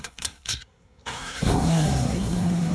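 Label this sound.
car engine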